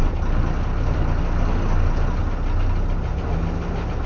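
A motor vehicle's engine running steadily, heard from inside the cabin as a low, even rumble.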